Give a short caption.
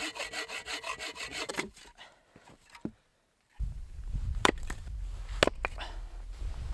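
Wood being sawn by hand for firewood: two runs of quick, even back-and-forth saw strokes through a log.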